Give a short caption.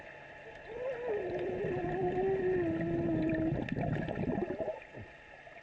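Pool water heard from underwater through a camera housing: gurgling and sloshing with bursts of bubbles and splashing.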